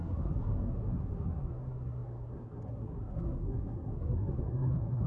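Ford Focus Mk2 1.6 four-cylinder engine and road noise heard from inside the cabin while driving; the engine note eases off about two seconds in, then builds again near the end.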